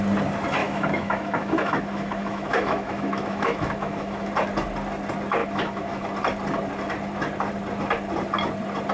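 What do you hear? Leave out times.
Luxor WM 1042 front-loading washing machine's drum motor running, turning wet laundry through water in the drum during a rinse: a steady hum with irregular splashes and slaps from the tumbling clothes.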